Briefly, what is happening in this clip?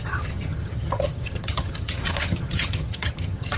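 Cat clawing and pawing at a rope-wrapped scratching post.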